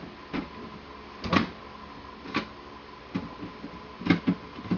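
Hollow plastic knocks and clunks, about six separate ones, as a 1.5-inch PVC overflow pipe is worked down into a plastic tote of bio balls.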